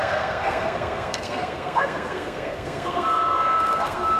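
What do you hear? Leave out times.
Busy sports-hall ambience: voices, shouts and calls carrying across several karate competition mats in a large echoing hall.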